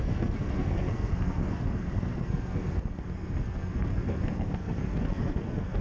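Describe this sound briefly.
Loud tyre and road roar with wind buffeting on a Mazda MX-5 ND2's bumper-mounted camera, under which the car's four-cylinder engine drones at a steady pitch while cruising.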